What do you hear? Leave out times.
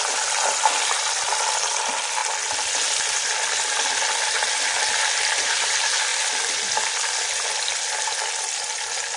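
Chicken legs deep-frying in hot oil in a small pan.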